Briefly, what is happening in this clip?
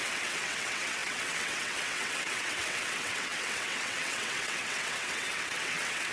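Large audience applauding steadily, dense clapping with no break, after a rousing line in a speech.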